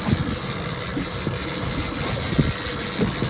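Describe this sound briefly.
Small fishing boat's outboard engine running steadily under way at sea, with rushing wind and water noise and irregular low buffeting on the microphone.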